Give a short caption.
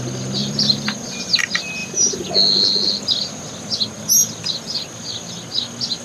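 Birds chirping and calling over a steady high insect drone. Many short, high chirps run throughout.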